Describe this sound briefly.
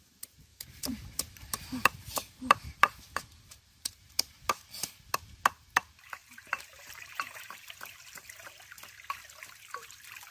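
Pestle pounding chili and garlic in a stone mortar.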